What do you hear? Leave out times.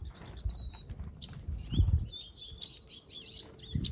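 A flock of small songbirds at a seed feeder chirping and twittering continuously, many rapid high calls overlapping. Occasional low thumps sound under them.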